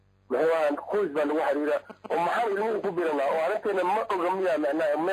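A person's voice talking in continuous phrases after a brief pause at the start, with a thin, radio-like sound.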